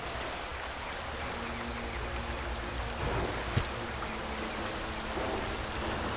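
Steady outdoor background hiss with a low rumble, and one sharp click about three and a half seconds in.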